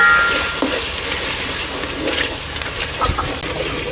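A cooking utensil knocks twice against an aluminium pot, less than a second apart near the start, the first with a short metallic ring. Faint stirring of paste in the pot follows.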